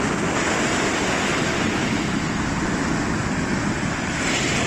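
Sea surf breaking and washing onto the beach, with some wind on the microphone; the noise swells louder about four and a half seconds in.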